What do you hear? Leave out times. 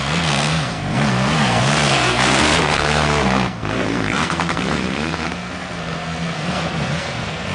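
Racing ATV (quad) engines revving hard under load as quads climb a steep dirt hill, the pitch rising and falling with the throttle.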